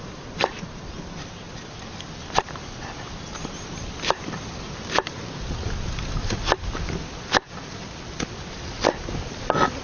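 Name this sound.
knife chopping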